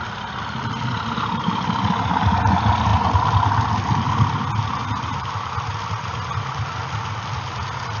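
OO gauge model diesel locomotive and its wagons running past: a steady mechanical rumble that swells to its loudest about two and a half to three and a half seconds in as the train comes close, then settles as the wagons keep rolling by.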